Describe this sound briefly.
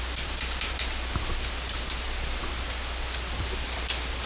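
Typing on a computer keyboard: scattered, irregular key clicks as a name is typed and corrected, over a steady low hum.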